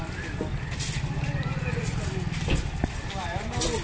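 Street sounds around a walking captive elephant: background voices over a low steady engine hum, with a few sharp metallic clinks from the elephant's leg chains as it steps.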